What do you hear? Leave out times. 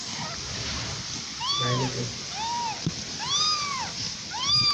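A kitten meowing.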